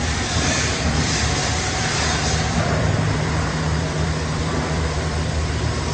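TIG welding arc on thin-walled 304 stainless steel pipe: a steady hiss with a constant low hum underneath, unbroken throughout.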